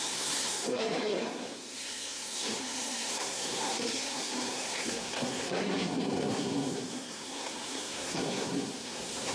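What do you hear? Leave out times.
Loud, uneven hissing that swells and fades, with a few short knocks.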